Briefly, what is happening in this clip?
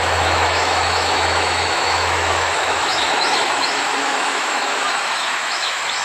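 Seibu 001 Series Laview electric train receding down the track.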